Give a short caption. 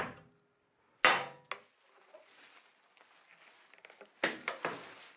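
A hammer tapping on a screwdriver driven between the two halves of a VW bus safari window frame, to wedge them apart.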